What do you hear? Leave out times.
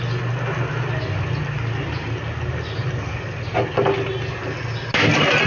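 Kitchenware clinking a few times over a steady low hum.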